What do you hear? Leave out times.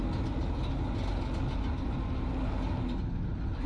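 Steady road and wind rumble from an electric surrey bike, converted with a 72-volt 3000-watt brushless motor, rolling along a paved street. A few light rattles come from its frame.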